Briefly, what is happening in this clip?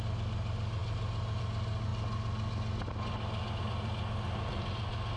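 Union Pacific ES44AC diesel locomotive running with a steady low engine drone as it pulls a coal train.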